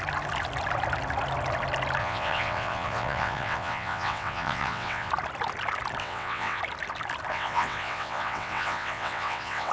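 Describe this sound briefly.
Creek water trickling and babbling steadily, a dense, even patter of small splashes.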